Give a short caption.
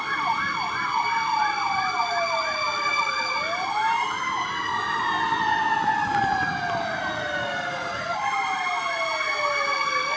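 Several fire-engine sirens sounding together.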